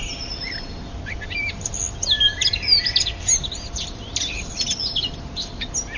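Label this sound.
birds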